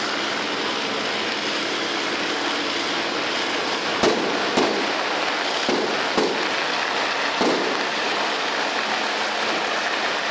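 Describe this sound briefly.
Strings of firecrackers crackling without a break.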